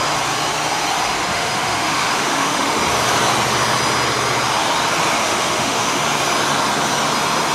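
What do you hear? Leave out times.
Shark vacuum cleaner running steadily while being pushed over carpet, its motor giving a constant rushing sound with a faint high whine on top.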